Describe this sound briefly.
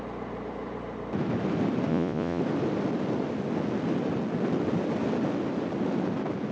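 Chevrolet Niva on the move.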